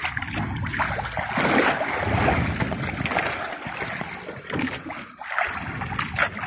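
Choppy sea sloshing and splashing against a small outrigger boat's hull and float, in uneven surges, with wind buffeting the microphone.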